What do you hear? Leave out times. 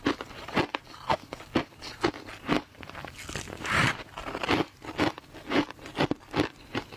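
A person biting and chewing a frozen block of shaved ice coated in matcha powder.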